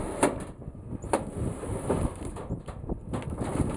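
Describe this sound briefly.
Large forestry processor running close by: a heavy mechanical rumble broken by several sharp cracks and knocks as it works over felled logs.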